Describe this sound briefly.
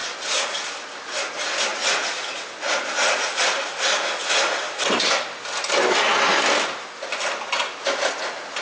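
Fine 200-micron stainless steel mesh crinkling and scraping against a wire basket as it is folded and pressed into place.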